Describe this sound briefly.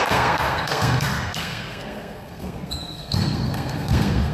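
Basketball game on a hardwood gym floor: a ball bouncing, sneakers squeaking and players' voices calling out.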